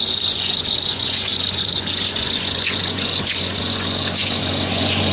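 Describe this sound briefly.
Insects chirring in a steady high trill.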